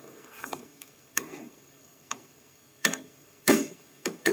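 Metal spoon clinking and scraping against a metal pan while stirring coconut milk: a handful of separate sharp clinks, irregularly spaced, the loudest a little before the end.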